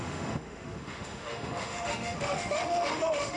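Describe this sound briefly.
Passing cyclists whooping and calling out over steady street noise.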